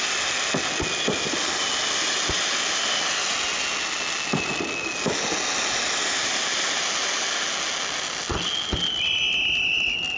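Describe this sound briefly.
Aerial fireworks shells bursting.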